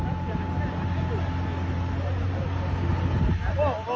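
Vehicle engine running steadily in a low hum under scattered crowd voices; the hum cuts off abruptly near the end.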